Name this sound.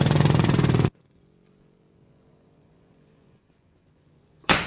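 door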